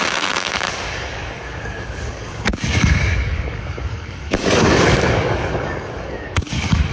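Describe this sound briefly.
Consumer firework mortar shells from a Dr. Shell mortar kit going off.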